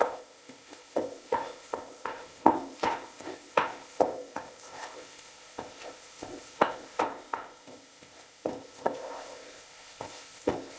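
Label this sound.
spoon stirring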